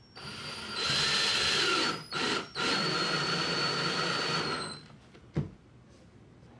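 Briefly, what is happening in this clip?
Ryobi cordless drill running in two long bursts, driving self-tapping screws up into the plastic side splitter.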